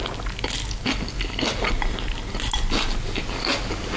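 A person chewing a mouthful of cold noodle salad with vegetables close to the microphone: quiet, irregular wet clicks and soft crunches.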